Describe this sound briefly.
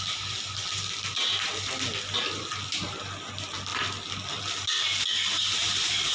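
Rice frying in a wok over a gas burner with a steady hiss; a metal ladle knocks against the wok a few times.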